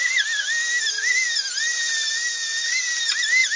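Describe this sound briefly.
Power tool spinning a wire wheel against the body panel, stripping surface rust and loose paint: a high whine that wavers as it is pressed and lifted.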